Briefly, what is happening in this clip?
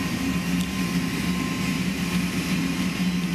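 Aircraft engines running with a steady drone and a high whine.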